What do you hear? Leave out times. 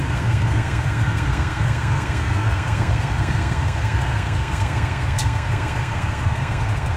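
Steady running noise heard from the driver's cab of a Y1 railcar rebuilt with Volvo diesel engines: the engine drones steadily under the wheel and rail noise while the railcar runs at speed.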